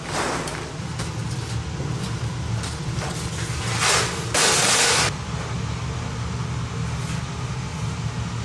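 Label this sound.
sugar shaker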